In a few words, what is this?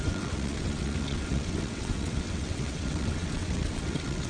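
rain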